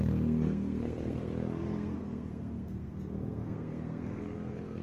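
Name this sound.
motorcycle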